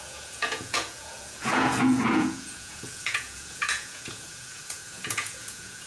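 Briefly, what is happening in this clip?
Cumin and fenugreek seeds frying in hot oil in an aluminium kadai: a steady sizzle with scattered sharp pops and crackles.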